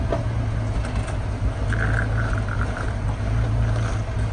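Willys flat-fender jeep engine running steadily at low revs, a deep rumble, as the jeep crawls slowly over a rock ledge.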